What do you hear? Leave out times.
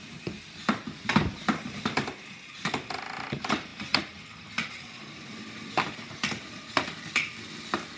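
Hexbug BattleBots toy robots clattering into each other and the plastic arena walls.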